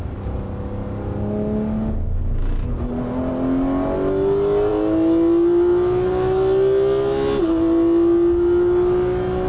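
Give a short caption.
Porsche 991 GT3's flat-six engine under load.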